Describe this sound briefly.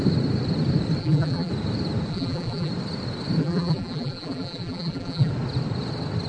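Thunder from a nearby thunderstorm.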